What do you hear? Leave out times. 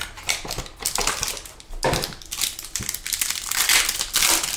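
Cardboard and wrapper crinkling and tearing as a Donruss Choice basketball card box is opened by hand.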